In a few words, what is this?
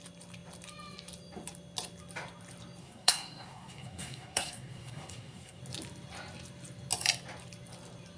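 mixing bowl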